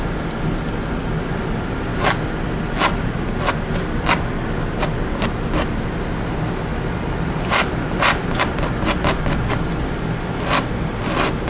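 Paintbrush working on a stretched oil canvas: faint scratchy strokes and short taps at an uneven pace, coming quicker in the last few seconds.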